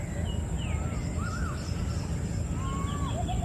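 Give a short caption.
Outdoor evening soundscape: many small birds chirping and whistling in short calls throughout over a steady low rumble.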